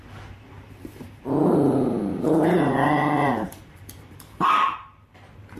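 A dog growls in a standoff over a stuffed toy: a low, wavering growl from about one and a half seconds in, in two stretches with a short break, lasting about two seconds. About a second after the growl stops comes a single sharp bark, the loudest sound.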